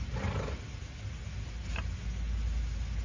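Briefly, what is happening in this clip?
Large flat hoof knife paring the horn of a donkey's overgrown hoof against a wooden block: a scrape and a few sharp knocks as the blade cuts through.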